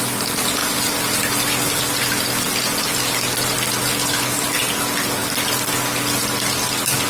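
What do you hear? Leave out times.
Battered ivy gourd pieces deep-frying in hot oil in a cast-iron kadai: a steady sizzle with many small crackles, over a faint steady hum.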